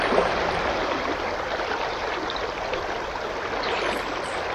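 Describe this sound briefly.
River water flowing steadily over a shallow riffle and around a wading angler's legs: an even, continuous rush.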